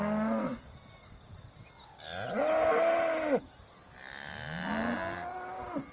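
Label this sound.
cow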